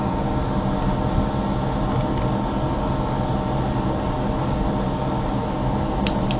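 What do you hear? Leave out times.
A steady machine-like hum made of several fixed tones over a background hiss.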